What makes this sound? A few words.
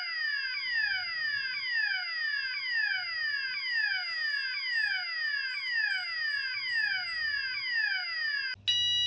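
fire alarm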